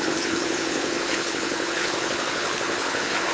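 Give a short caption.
Toyota Tundra's V8 engine idling steadily, with a few faint high chirps.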